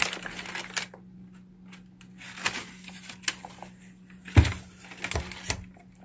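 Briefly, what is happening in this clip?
Tissue wrapping paper in a shoebox rustling and crinkling in irregular bursts as a sneaker is handled and turned over.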